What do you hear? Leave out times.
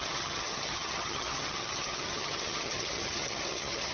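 Heavy rain falling, a steady, even hiss that holds at the same level throughout.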